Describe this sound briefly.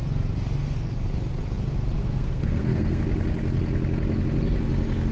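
Low engine rumble.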